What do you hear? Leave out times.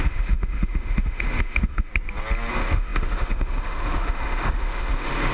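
Two-stroke racing kart engine heard close up from on board during a lap, its pitch climbing on each straight and falling away into each corner several times.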